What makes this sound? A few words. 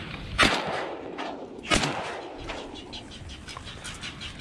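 shotgun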